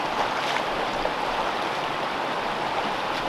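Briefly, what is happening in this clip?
Small freestone mountain stream running steadily, an even wash of flowing water.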